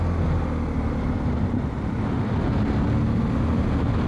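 BMW R1250 GS Adventure's boxer-twin engine running while the motorcycle is ridden, heard as a steady low rumble mixed with wind rush.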